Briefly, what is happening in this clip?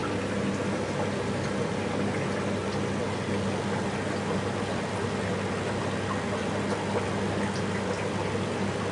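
Steady hum and water rush of a reef aquarium's circulation pumps, with a few faint ticks.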